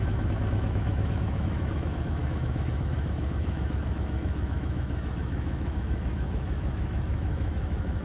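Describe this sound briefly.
Front-loading washing machine drum spinning with an unbalanced load.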